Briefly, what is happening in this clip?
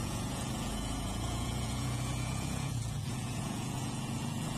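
Motorcycle engine running on the move, with wind rushing on the microphone.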